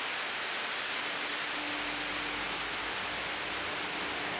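Steady loud hiss of machinery and air noise from a running silkscreen printing machine in a factory hall, with a faint hum that comes and goes and a low rumble starting about one and a half seconds in.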